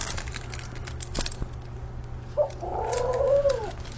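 Plastic packaging of a diamond painting kit rustling and crinkling as it is handled. A short pitched sound, like a coo or a hum, rises over it about two and a half seconds in and lasts just over a second.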